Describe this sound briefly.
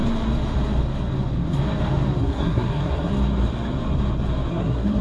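In-cabin sound of a VW Lupo GTI race car at racing speed: its 1.6-litre four-cylinder engine drones under load over heavy road and chassis rumble through the stripped cabin.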